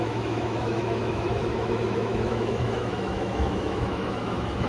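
Subway train running, heard from inside the car: a loud steady rumble with a low hum.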